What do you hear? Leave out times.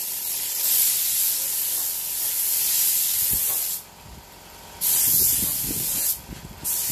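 Air spray gun spraying paint onto a plastic motorcycle panel in quick passes for a first light coat: a steady hiss that drops off briefly a few times between passes.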